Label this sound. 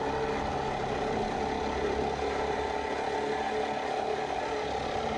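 reciprocating saw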